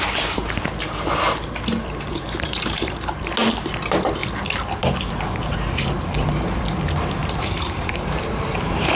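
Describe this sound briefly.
Close-up eating sounds: people chewing and slurping spicy noodles, with forks and spoons clicking against steel plates.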